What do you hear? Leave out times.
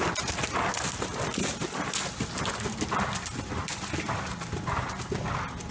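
A ridden horse's hoofbeats on soft dirt and sand arena footing, a steady run of dull thuds.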